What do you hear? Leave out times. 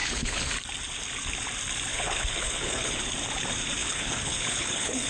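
Above-ground pool spray fountain shooting an arc of water that splashes steadily onto the pool surface, with a few light ticks.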